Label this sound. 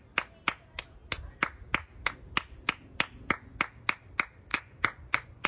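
clapping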